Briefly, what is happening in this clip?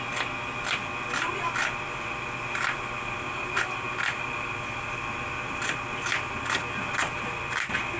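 Chef's knife slicing red onions.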